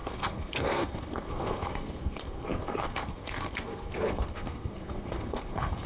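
A person slurping Odongtong instant ramen noodles off chopsticks, once right at the start and again about half a second in, then chewing the noodles with many short clicks and smacks of the mouth.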